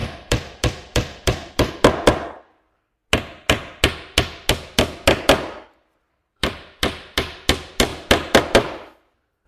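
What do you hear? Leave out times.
Small hammer driving 1-inch sherardized pins through plywood into a wooden beehive roof frame.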